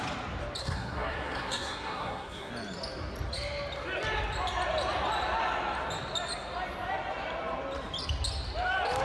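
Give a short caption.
Volleyball being struck during rallies in an indoor arena: sharp slaps of serves, passes and spikes, with players calling out and crowd voices throughout.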